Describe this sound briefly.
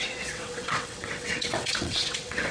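Dog making short, soft whining calls while begging for food, with a few small clicks and taps.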